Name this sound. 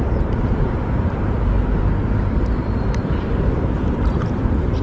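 ambient noise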